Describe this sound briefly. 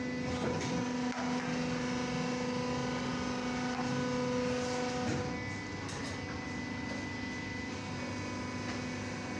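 Vertical injection moulding machine running.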